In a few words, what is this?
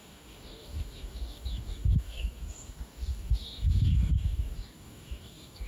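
wind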